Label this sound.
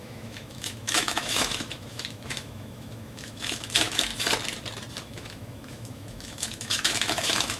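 card pack wrapper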